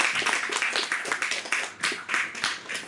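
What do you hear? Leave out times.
Audience applauding.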